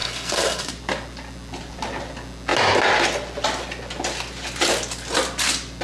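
Trading cards and card packs being handled on a tabletop: a series of short rustles, clicks and taps, the loudest cluster about two and a half seconds in.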